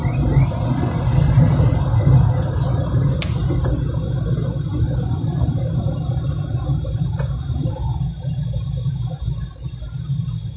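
Low, steady rumble of a car driving slowly along a city street: engine and tyre noise. A short sharp click with a brief hiss sounds about three and a half seconds in.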